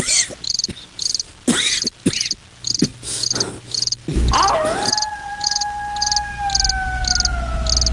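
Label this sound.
cricket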